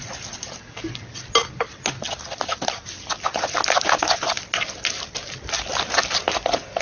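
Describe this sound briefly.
A spoon stirring thick banana and flour batter in a glass bowl: frequent irregular clicks and taps of the spoon against the glass over soft wet squelching of the batter.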